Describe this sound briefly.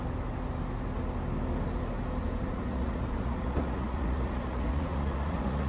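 Class 170 Turbostar diesel multiple unit rolling slowly into the platform, its underfloor diesel engines giving a steady low drone that grows slightly louder as the cab draws alongside.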